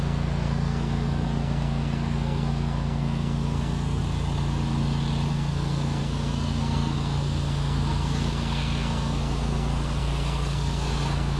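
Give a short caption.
A pressure-washing rig's gas engine runs at a steady speed, a constant drone, with the hiss of water spray over it.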